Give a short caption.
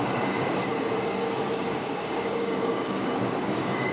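Bombardier R142 subway train pulling into the station and running along the platform, a steady rumble of wheels on rail. Over it come several high, steady whining tones that start, stop and change pitch as the train slows.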